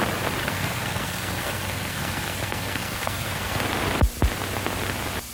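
Surface noise of an old film soundtrack: a steady hiss with faint crackle, two sharp pops about four seconds in, and the hiss dropping lower near the end.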